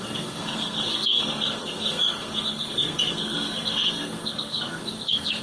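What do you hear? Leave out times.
A chick peeping.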